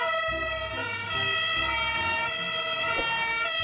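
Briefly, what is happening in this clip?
Fire engine's two-tone siren sounding continuously, stepping back and forth between two pitches.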